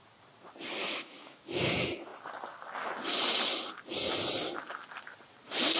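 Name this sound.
caliper slider pin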